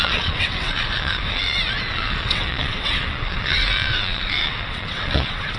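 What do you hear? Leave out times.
A flock of gulls calling: short, arching squealing calls, several overlapping at times, over a steady low rumble.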